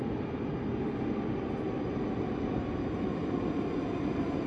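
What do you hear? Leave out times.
Moscow metro train arriving at a station platform: rumble of the wheels and running gear builds as it enters, while the electric traction motors' whine glides down in pitch as it brakes to a stop.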